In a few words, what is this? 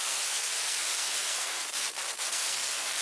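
stone cutter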